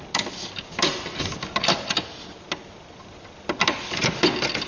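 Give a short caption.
Hand screwdriver working two small screws out of a laser printer's plastic frame: a long run of small irregular metallic clicks and ticks.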